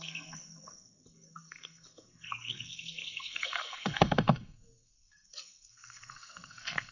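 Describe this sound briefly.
Birds calling and trilling with a steady high insect drone, as a kayak glides along a wooded spring run.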